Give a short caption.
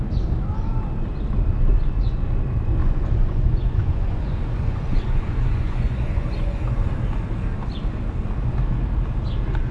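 Park-road ambience heard from a moving bicycle.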